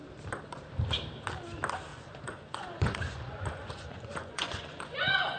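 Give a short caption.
Table tennis rallies: a plastic ball clicking off rackets and the table in quick back-and-forth strokes, in several separate runs, with brief voice shouts between some of them.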